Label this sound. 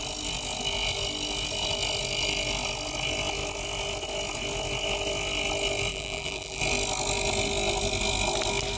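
ultrasonic cleaner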